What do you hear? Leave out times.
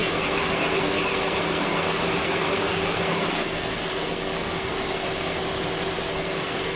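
Vehicle engine idling, a steady low hum.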